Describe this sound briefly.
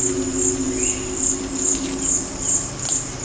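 Forest insects chirring.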